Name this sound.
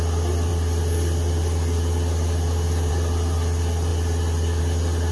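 3D printer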